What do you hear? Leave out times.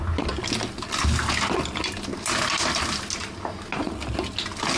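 Hammer blows on a crumbling cave ceiling, knocking loose plaster and rock that falls as rubble, in an irregular run of strikes with stretches of rattling debris. The loose material is being chipped away to get back to solid rock.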